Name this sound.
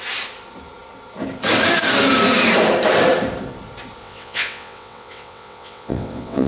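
power drill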